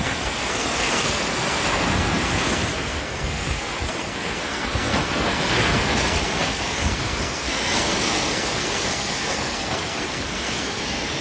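Small waves washing and breaking against shoreline rocks, with wind buffeting the microphone as a low rumble underneath. The wash swells louder every few seconds as waves come in.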